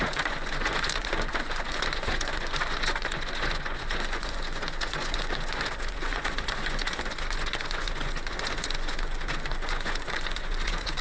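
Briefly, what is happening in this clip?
Hail and heavy rain pelting a car's body and windscreen: a dense hiss thick with sharp ticks of hailstones striking.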